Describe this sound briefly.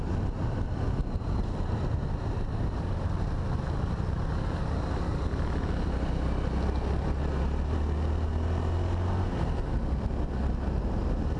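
Honda XRE300's single-cylinder four-stroke engine running steadily under way on a dirt road, heard from on board the bike.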